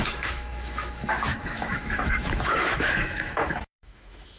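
A dog making soft whining noises while it waits for a treat, among scattered clicks and shuffling. The sound stops abruptly about four seconds in, leaving near silence.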